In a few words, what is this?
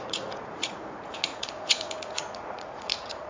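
hex driver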